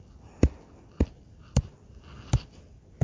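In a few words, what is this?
footsteps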